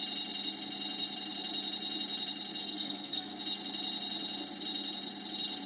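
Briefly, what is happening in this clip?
Lathe motor driving a cup grinding wheel on a homemade tool and cutter grinder attachment.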